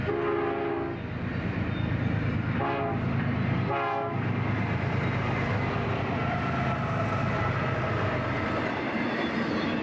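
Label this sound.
train horn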